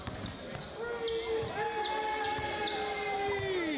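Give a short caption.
A basketball being dribbled on a hardwood gym floor, sharp bounces ringing in a large echoing hall under loud crowd voices.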